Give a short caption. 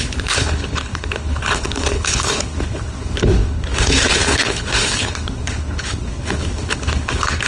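Foil wrappers of 2019 Topps Allen & Ginter baseball card packs being torn open and crinkled by hand, an irregular run of crackling and tearing.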